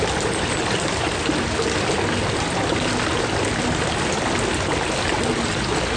Rue de la Digue, Toulouse, France - bridge 1
circulation, water, birds, water droplet, dog barking, airplane